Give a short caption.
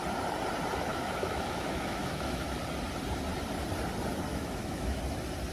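Sea surf breaking and washing over basalt rocks, a steady rush of waves with a low rumble of wind on the microphone.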